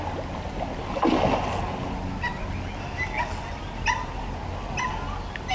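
A hooked carp splashes once at the surface about a second in. Short bird calls follow, repeated about once a second.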